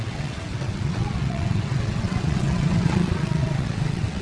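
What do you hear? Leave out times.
Street traffic ambience: a steady rumble of passing road vehicles.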